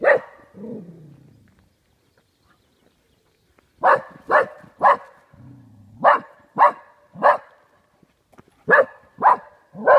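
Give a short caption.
Golden cocker spaniel barking, frightened of cardboard cutouts of animals: sharp single barks in bursts of two to four.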